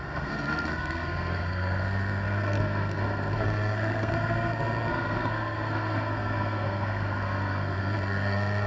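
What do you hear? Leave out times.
Motorcycle engine running under way, heard from the bike itself, its revs dipping and climbing again several times through the bends, over steady wind and road noise.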